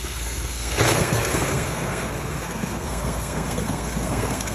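Water and fish gushing out of a fish transport tank through its opened hatch: a sudden loud rush of water starts about a second in and keeps pouring, over a steady low hum.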